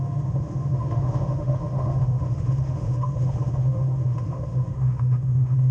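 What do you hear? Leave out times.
Adaptive mobility equipment rolling along a tarmac road, heard as a steady low hum and rumble with light clatter.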